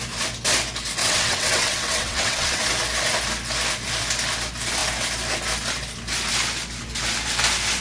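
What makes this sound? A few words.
aluminium foil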